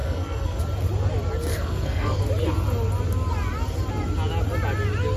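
Indistinct voices talking over a steady low rumble; the voices become more frequent from about one and a half seconds in.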